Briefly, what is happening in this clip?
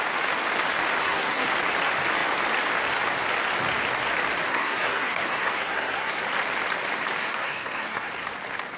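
Applause.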